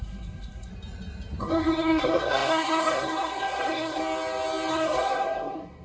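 Diesel locomotive's multi-chime air horn sounding one long chord for the grade crossing, starting near two seconds in, with more notes joining about a second later and cutting off shortly before the end. The locomotive's engine rumbles low underneath.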